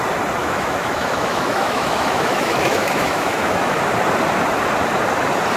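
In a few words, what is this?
ocean waves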